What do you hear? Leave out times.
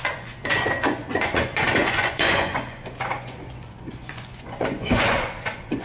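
Scattered metal clanks and knocks as a differential housing is handled and raised into place under the car, bumping against the subframe; the loudest knock comes late on.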